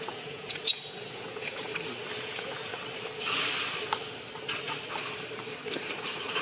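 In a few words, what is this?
animal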